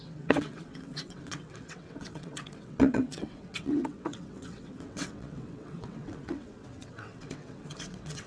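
Eating sounds at the table: chewing with frequent small clicks and crackles of crispy fried danggit and food being picked at by hand, with a few louder ticks near the start and about two and a half to three and a half seconds in. A low steady hum lies under it.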